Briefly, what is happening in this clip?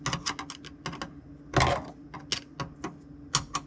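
Irregular small clicks, taps and knocks of a screwdriver and plastic drain fittings being handled while the garbage disposal's drain connections are tightened.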